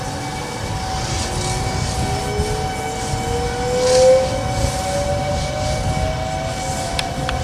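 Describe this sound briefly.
Trenitalia Pop electric multiple unit at low speed.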